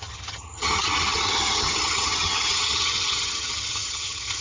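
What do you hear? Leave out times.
Table confetti firework.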